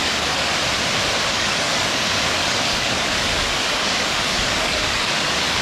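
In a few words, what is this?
waterfall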